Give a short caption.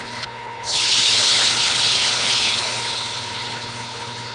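A spatula clicks and scrapes in a kadai of hot oil with chillies and turmeric.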